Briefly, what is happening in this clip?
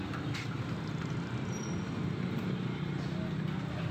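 Steady traffic noise with a low engine drone underneath.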